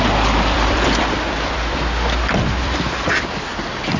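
Rustling of winter coats and two sharp clicks, about two and a half and three and a third seconds in, as children are settled into a car's back seat, over a low rumble that fades near the end.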